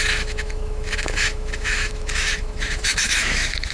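Scraping and rubbing handling noise on a keychain spy camera's tiny built-in microphone, in short irregular bursts about half a second apart, as the camera is set down and adjusted. A faint steady hum stops about three seconds in.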